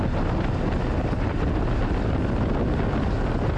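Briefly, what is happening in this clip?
Honda CB500X motorcycle under way, its 471 cc parallel-twin engine running under heavy wind rush on the microphone.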